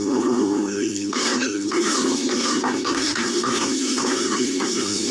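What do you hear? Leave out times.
A spoon stirring and scraping fenugreek leaves frying in oil in an aluminium pot: a steady sizzle with irregular knocks and scrapes of the spoon against the pot, over a steady hum.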